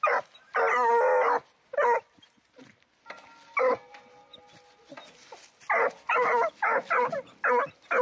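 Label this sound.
puppy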